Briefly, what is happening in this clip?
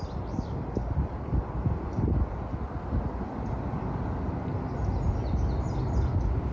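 Outdoor ambience on a wooded hilltop: a low rumble of wind on the microphone.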